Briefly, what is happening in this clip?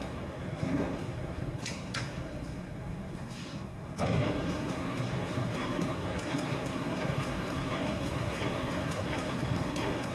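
Leblond Makino servo-shift engine lathe running under power with a steady hum and light ticking. A couple of clicks.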